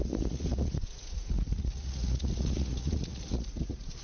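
Wind buffeting the microphone: an irregular low rumble that gusts up and down.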